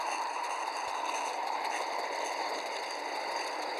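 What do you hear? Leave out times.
Scratchbuilt gas-fired live-steam geared locomotive (0-4-2, T-boiler, 45 mm gauge) running along the track: a steady hissing whir with faint ticks throughout.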